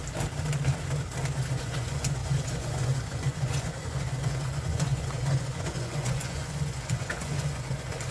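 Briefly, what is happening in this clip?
Pot of salted water boiling steadily on the stove while butterbur blanches in it: a low, even rumble. A few faint clicks from a wooden utensil against the stainless strainer basket.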